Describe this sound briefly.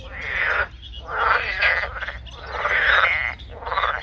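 A chorus of frogs calling in a pond.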